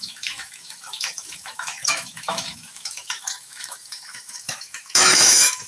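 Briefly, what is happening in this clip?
A spoon scraping and turning small fish in a frying pan of hot oil, the oil sizzling under it.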